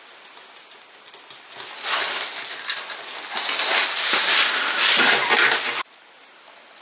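Fire crackling in a small iron wood stove as freshly lit kindling catches: an irregular patter of sharp snaps that starts about one and a half seconds in, grows louder, and cuts off suddenly near the end.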